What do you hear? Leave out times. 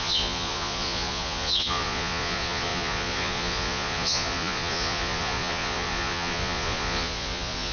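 Small forest stream flowing over stones, a steady rush of water whose level shifts at a few points. Brief high chirps come now and then, a few of them standing out sharply.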